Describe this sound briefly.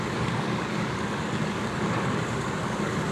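Steady rushing and splashing of a plaza fountain's water, mixed with a low hum of city traffic.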